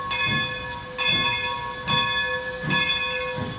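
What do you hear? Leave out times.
Steam locomotive No. 40 of the New Hope & Ivyland rolling slowly in with its bell ringing steadily in regular strokes.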